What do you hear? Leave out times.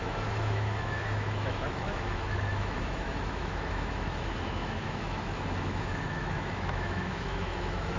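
Steady low background noise with a hum underneath and no distinct tool clicks.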